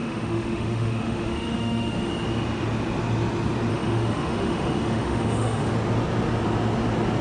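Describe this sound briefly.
Subway train rumbling through the tunnel, a steady noise that grows slowly louder, with faint high-pitched tones of wheels on rail.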